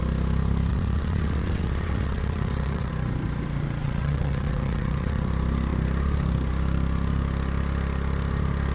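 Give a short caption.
Motorcycle engine running steadily at a constant pitch.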